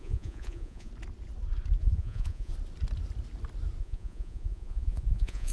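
Wind buffeting the microphone in an uneven low rumble, with a few faint clicks.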